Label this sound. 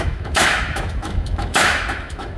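nail gun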